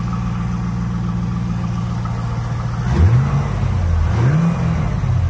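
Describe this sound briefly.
2002 Chevrolet Camaro Z28's LS1 V8 idling steadily.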